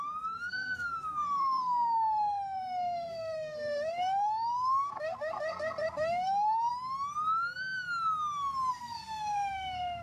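Police motorcycle siren wailing in slow rise-and-fall sweeps of about four seconds each, broken about four and a half seconds in by a second of rapid yelping, over the low hum of engines in slow traffic.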